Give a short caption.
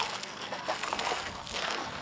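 Wind gusting over the microphone and water splashing and lapping against a small sailing boat's hull as it moves, a continuous rushing noise broken by irregular gusts and splashes.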